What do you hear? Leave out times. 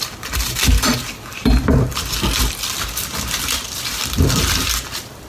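Chef's knife slicing through crisp napa cabbage leaves on a plastic cutting board.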